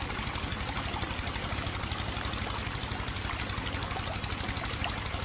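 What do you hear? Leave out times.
Small motor of a miniature water pump running steadily with a rapid, even rattle while it pumps water through a tube.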